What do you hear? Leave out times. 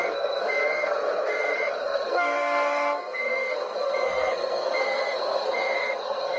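Large RC model truck running.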